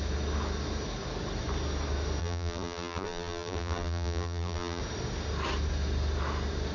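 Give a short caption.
A hand stirring a grainy feed mix of rice and sawdust in a plastic basin, a rustling scrape with scattered light clicks of grains.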